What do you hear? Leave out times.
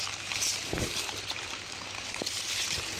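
Rustling and crackling of strawberry leaves and black plastic sheeting being handled.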